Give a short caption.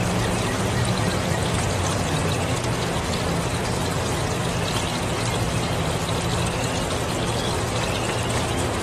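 Steady rain, an even hiss of falling and running water.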